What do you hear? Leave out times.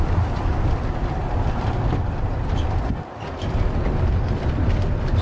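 Engine and road noise inside a moving converted-bus motorhome.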